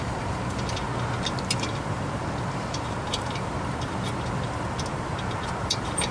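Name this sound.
bolt and nuts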